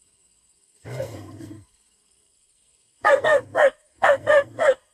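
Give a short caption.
Dog barking.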